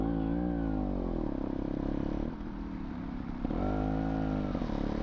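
Off-road motorcycle engine heard on board, rising in pitch and falling back twice as the throttle is opened and eased off while riding a dirt trail, over a steady low rumble.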